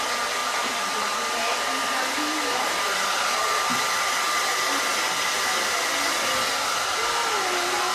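Handheld hair dryer running steadily as it blows a toddler's hair dry: an even rushing hiss with a thin steady whine.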